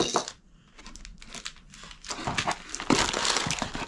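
Plastic packaging crinkling and rustling as it is handled: a short burst at the start, then denser, continuous crinkling from about halfway through.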